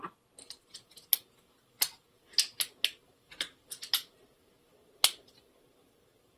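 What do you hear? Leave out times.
Plastic LEGO pieces clicking and tapping as they are handled and pressed together, in sharp, irregular clicks.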